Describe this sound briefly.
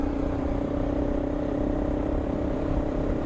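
Honda CRF300 Rally's single-cylinder engine running at a steady cruise on a sandy dirt track, over a rough rumble of wind and tyres.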